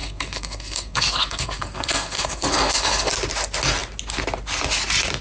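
Hands handling polymer banknotes and the plastic pockets of a ring-binder cash wallet: irregular rustling and crinkling with a few sharp clicks, the strongest about three and a half seconds in.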